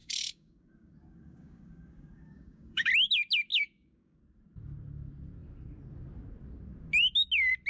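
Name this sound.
thrush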